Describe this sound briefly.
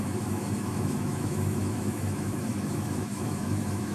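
Metal lathe running steadily with an alternator rotor spinning in the chuck, while a strip of abrasive cloth is held against its copper slip rings to polish off rough scoring. A steady low hum with a high hiss on top.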